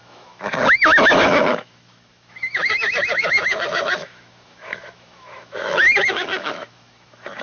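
Horse whinnying three times, each call with a quavering, rapidly wavering pitch, the middle one the longest.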